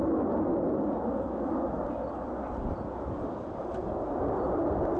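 Jet noise from a Swiss Air Force F/A-18C Hornet's twin turbofan engines: a loud, steady roar that eases slightly midway and builds again near the end.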